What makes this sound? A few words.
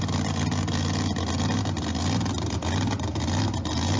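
drag car engine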